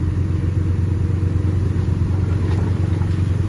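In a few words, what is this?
bulldozer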